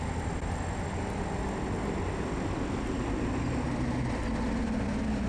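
Steady low rumble of road traffic, growing a little louder near the end.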